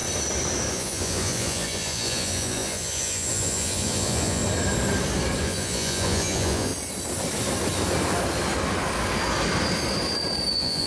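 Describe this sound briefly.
A heavy CSX freight train's covered hoppers and tank cars roll past close by, with a loud, steady noise of steel wheels on rail.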